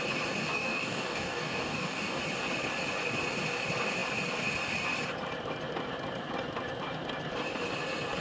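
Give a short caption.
Metal lathe running, its boring tool cutting the inner bore of a pillow block housing: a steady machine noise with a constant high whine.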